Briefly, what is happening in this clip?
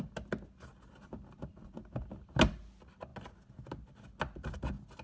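Scattered clicks, knocks and rattles of hand tools, screws and plastic trim being worked loose by hand inside a jet ski's plastic hull.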